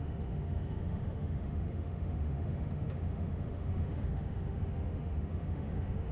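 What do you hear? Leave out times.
Steady low rumble of a Mercedes Actros truck heard from inside its cab while cruising, engine drone and tyre noise blended with no change in pace.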